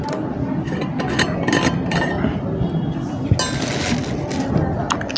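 Stainless-steel vacuum flask and its plastic cup lid being handled: scattered light clinks and taps, with a brief rustle about three and a half seconds in.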